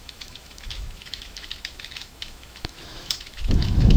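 Computer keyboard typing: a quick run of light keystrokes as a short word is entered, with a brief low rumble near the end.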